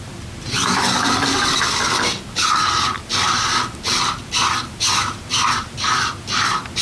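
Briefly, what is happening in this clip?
Small wheeled robot's servo drive motors whining.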